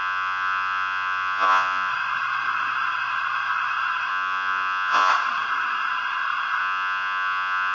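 Steam sounds from the DCC sound decoder of a Roco HO model DB class 10 steam locomotive, heard through its small speaker. There is a steady hiss, and a sharp puff comes twice, about three and a half seconds apart.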